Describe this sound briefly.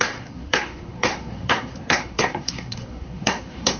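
Hand hammer forging a red-hot steel blade on a round steel stake anvil.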